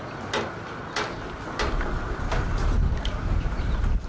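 A few sharp clicks, about four spaced under a second apart, over a low rumble that builds in the second half.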